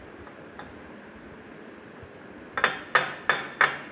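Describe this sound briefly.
Cut-glass lid clinking against the rim of a glass jar.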